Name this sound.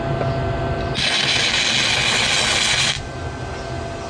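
arc welder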